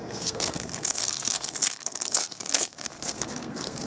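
Foil wrapper of a 2011 Panini Elite football card pack being torn open and crinkled by hand: a dense run of sharp crackles that starts just after the beginning and thins out near the end.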